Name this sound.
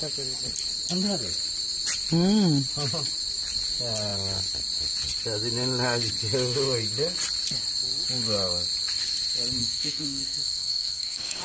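insect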